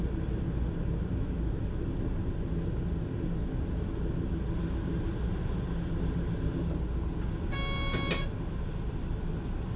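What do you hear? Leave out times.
Cab interior of an NS Mat '64 electric multiple unit under way: a steady rumble of wheels on rail and running gear with a low hum.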